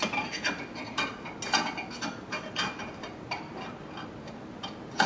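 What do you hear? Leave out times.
Light metallic clicks and clinks of a clip-on milk thermometer against a stainless steel milk pitcher as it is fitted into place.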